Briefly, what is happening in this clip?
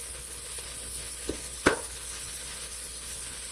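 Leeks and cloves sizzling in butter in a metal wok and being stirred with a spatula.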